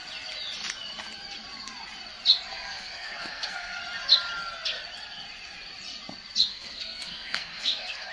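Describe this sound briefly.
Birds chirping and calling, many short chirps scattered through, with a few sharper, louder ones.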